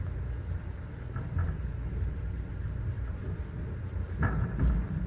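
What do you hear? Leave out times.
Amtrak passenger train pulling out of a station, heard from inside the coach.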